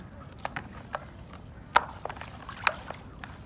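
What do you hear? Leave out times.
Hands washing raw goat meat in a plastic basin of seawater: water sloshing and splashing with quick wet squelches and clicks.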